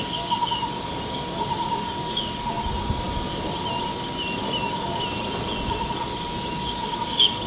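Outdoor ambience through a surveillance camera's microphone: many short, high chirps from small animals over a faint hiss, with a steady thin tone underneath and one sharper, louder chirp about seven and a half seconds in.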